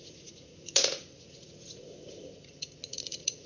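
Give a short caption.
Steel snap hook being handled: scattered small metal clicks and taps from its latch and gate.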